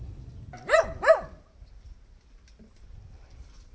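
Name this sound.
dog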